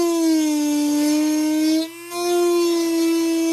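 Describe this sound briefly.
Small high-speed rotary tool with a conical grinding bit shaping the edge of a guitar saddle.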